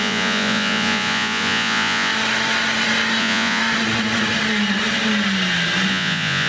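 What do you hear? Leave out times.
Ford Puma 1.7 VCT four-cylinder engine running at high revs on a chassis dyno's rollers, its pitch climbing slowly and steadily.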